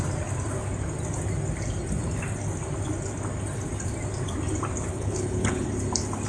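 Battered banana slices frying in hot oil in a pan: a faint steady sizzle with scattered small pops and crackles.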